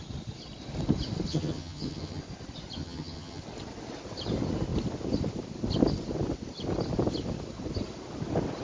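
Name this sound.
ambience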